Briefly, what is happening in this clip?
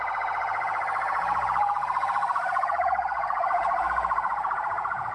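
Ambulance siren sounding a loud, fast warble as the ambulance drives past close by and pulls away.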